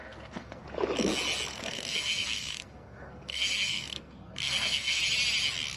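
Fly reel's ratchet drag buzzing in three bursts of about a second each as line runs through it, with a trout hooked on the rod.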